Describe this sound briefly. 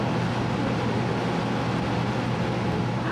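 Steady room ambience of a large hall: a constant low hum under faint, indistinct background chatter.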